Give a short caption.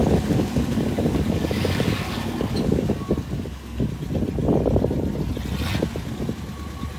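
Wind buffeting the microphone in uneven gusts.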